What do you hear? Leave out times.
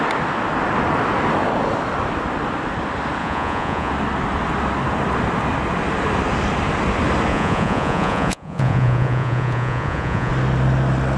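Jet engine noise from Boeing 737s: a 737-800 rolling out just after touchdown, a steady loud rush.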